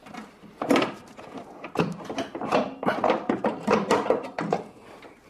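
Plastic anti-flood assembly being worked loose from a washing machine's base: irregular knocks, clunks and scrapes of plastic against the machine's frame.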